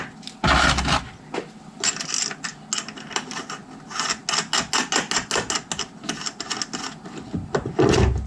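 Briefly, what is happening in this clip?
Hand ratchet wrench clicking in runs as it tightens the bolt holding a bench grinder tool rest bracket.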